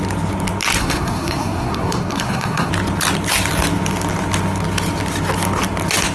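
Foil wrapper of a Pokémon booster pack crinkling and crackling as it is handled and picked at to tear it open, with a few sharp crackles, the loudest about five and a half seconds in.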